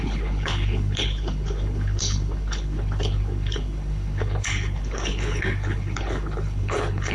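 Close-up chewing and biting of mutton curry and puri, with irregular wet smacks and sharp mouth clicks, a few of them louder, over a steady low hum.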